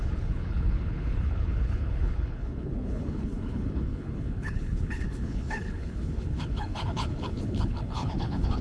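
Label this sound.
honking calls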